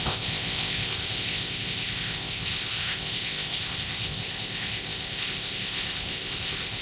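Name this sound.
water tap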